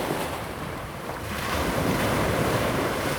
觀海路一段, Xinwu Dist., Taoyuan City - sound of the waves
in the beach, Seawater high tide time, sound of the waves
Zoom H2n MS+XY